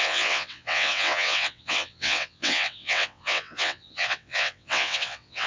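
A thin stick scraping and pressing through a pile of damp sawdust mix on a flat sheet, in short irregular strokes about two or three a second, one of them drawn out about half a second in.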